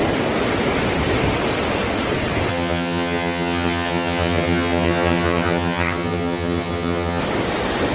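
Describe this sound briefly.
Strong wind and choppy sea waves breaking along the shore, a steady rushing noise with the wind buffeting the microphone.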